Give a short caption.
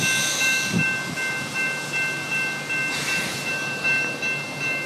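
Railroad grade-crossing warning bells ringing steadily in a fast even rhythm.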